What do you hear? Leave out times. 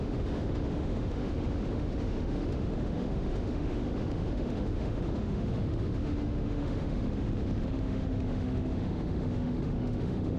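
Mercury MerCruiser 496 Mag HO 8.1-litre big-block V8 powering a Pantera 24 speedboat at speed, running hard and steady over a rush of wind and water spray.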